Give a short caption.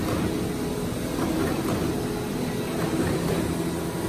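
Industrial meatball forming and cooking line machinery running: a loud, steady hum with a few held tones and a continuous irregular mechanical clatter.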